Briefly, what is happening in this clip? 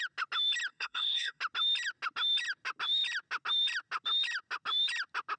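A grey francolin calling. A couple of single notes come first.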